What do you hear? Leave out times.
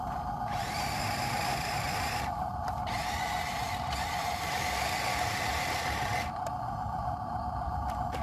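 Small electric motor and gearbox of an RC model truck whining steadily, like a small drill, with a higher hiss that drops out several times.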